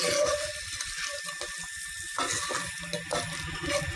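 Frozen spinach sizzling faintly with onions and garlic in a hot cast-iron Dutch oven as the cold food meets the hot pot. A wooden spoon stirs and scrapes against the pot, giving a few short knocks.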